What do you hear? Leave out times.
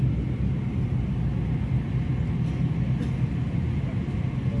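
Steady, loud low drone of an airliner cabin in flight, engine and airflow noise.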